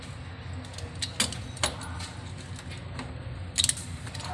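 Metal hand tools clinking and rattling: a handful of sharp metallic clicks, loudest near the end, over a steady low hum.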